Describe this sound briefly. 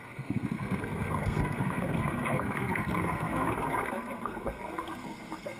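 Scuba diver's exhaled air bubbling out of the regulator underwater.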